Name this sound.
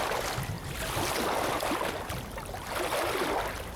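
lake waves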